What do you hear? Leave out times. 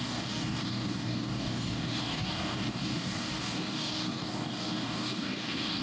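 Case IH Axial-Flow 5088 combine harvester working in barley: a steady drone from its diesel engine and machinery, with a broad rushing hiss over it.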